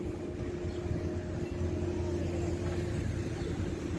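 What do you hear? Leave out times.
Motor vehicle engine running steadily, a low hum with a steady higher tone over traffic noise.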